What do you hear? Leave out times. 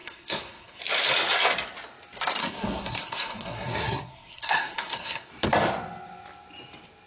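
Hand-ratchet come-along being worked under heavy load to drag a 4600-pound drill press across a trailer deck.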